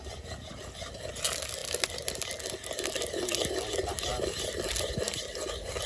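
A metal spoon scraping and stirring around an aluminium pot of sugar browning in hot oil, with small crackles, beginning about a second in.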